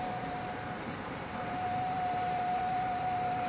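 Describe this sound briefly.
M370 label finishing machine running with its web moving over the rollers.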